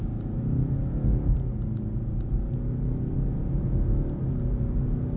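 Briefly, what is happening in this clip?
BMW 520d's four-cylinder diesel engine accelerating hard.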